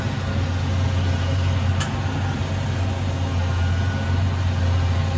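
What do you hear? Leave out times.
Diesel engine of a Caterpillar hydraulic excavator running with a steady low drone while the machine swings and works its boom and arm.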